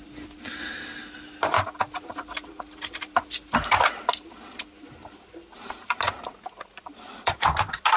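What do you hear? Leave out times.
Irregular metallic clicks and clinks of small steel parts and hand tools being handled: the lock of an antique percussion pocket pistol worked with locking pliers. The clicks come singly and in short clusters, over a faint steady hum.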